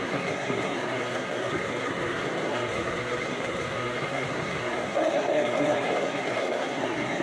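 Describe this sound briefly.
Milling machine running with an end mill cutting through aluminium extrusion: a steady machine whine.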